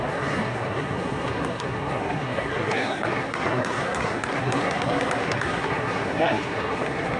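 Arena crowd murmuring, with scattered sharp hand claps beginning about two and a half seconds in and a couple of short calls from the stands.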